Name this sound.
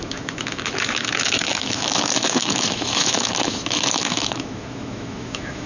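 plastic wrapper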